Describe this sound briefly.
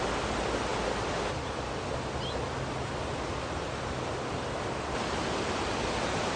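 Steady outdoor background hiss, with a couple of faint short bird chirps.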